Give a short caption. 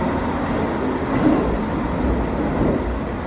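KiHa 40 diesel railcar pulling out of the station.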